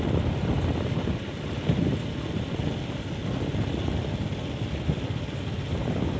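Low, steady rumble of wind buffeting the microphone and road noise from a vehicle riding along a dirt road.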